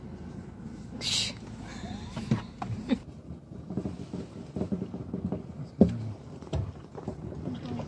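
Car-cabin hum with faint, low voices, a short hiss about a second in, and several sharp clicks and knocks scattered through, as a zebra is hand-fed a carrot at the open car window.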